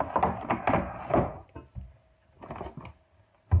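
Rustling and crinkling of a woven plastic reusable shopping bag as hands rummage through the groceries inside, with small knocks of packaging, busiest for about the first second and a half. A few quieter rustles follow, then a dull thump near the end.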